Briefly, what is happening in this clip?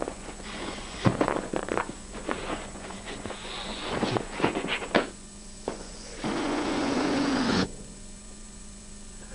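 Smacking kisses and squeaks of skin on a vinyl inflatable doll.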